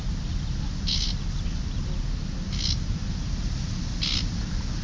Werkendam, Nederland - Jantjesplaat (De Biesbosch)
Recorded on a windy path among the reeds in National Park De Biesbosch. Check Aporee for the exact location.
Binaural recording.